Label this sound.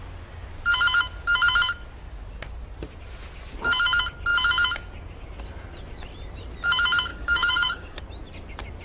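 telephone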